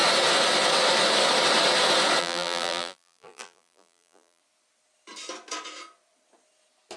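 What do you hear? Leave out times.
Hot steel blade quenched in oil in a metal can.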